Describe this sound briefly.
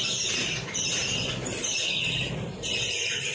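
A flock of budgerigars chirping and chattering.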